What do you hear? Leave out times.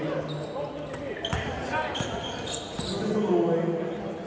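Basketball gym ambience.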